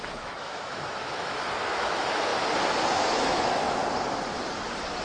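A car passing on the road: tyre and engine noise swells gradually, peaks about midway and fades away again.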